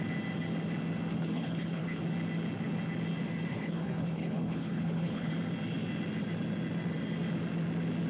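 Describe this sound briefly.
Helicopter in flight heard from inside the cabin: a loud, steady drone of rotor and engine with thin high whining tones over it.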